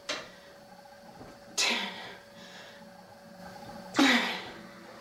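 A person's forceful, grunting exhalations, one with each rep of a seated overhead barbell press, twice strongly about two and a half seconds apart, each a short voiced huff trailing into breath.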